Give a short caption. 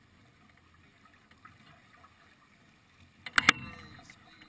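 Water rushing along the hull of a sailing yacht under way, with wind noise on the microphone.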